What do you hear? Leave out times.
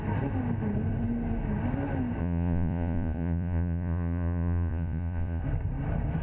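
Ford Escort race car's engine heard from inside the cockpit under hard acceleration.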